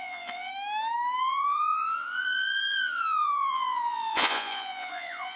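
An emergency vehicle siren wailing, its pitch slowly rising and falling. About four seconds in, a single sharp bang: a tyre bursting on the burning minibus.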